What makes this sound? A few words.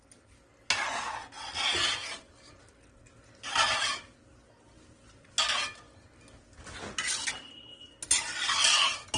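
spoon stirring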